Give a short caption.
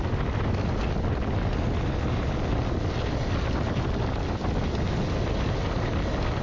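Loud wind noise buffeting the microphone of a camera mounted on a moving motorcycle.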